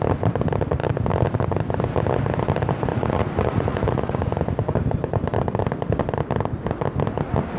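Aerial fireworks going off in quick succession: a dense run of sharp cracks and bangs, several a second.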